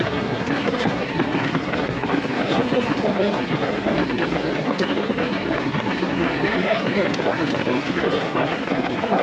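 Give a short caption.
A large pack of runners going past on a tarmac road: many overlapping footsteps mixed with indistinct chatter and calls from the runners, a dense, steady crowd sound.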